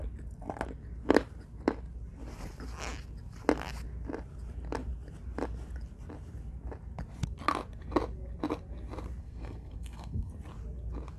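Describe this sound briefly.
Close-up biting and crunching of pieces of baked clay: irregular sharp crunches and chewing throughout.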